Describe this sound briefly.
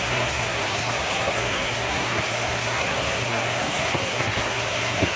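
Steady trickling and bubbling of moving pond water, with a low steady hum beneath and a few small pops or drips.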